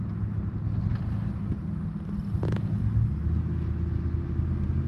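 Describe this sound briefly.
Car engine and tyre noise heard from inside the cabin while driving on a wet road.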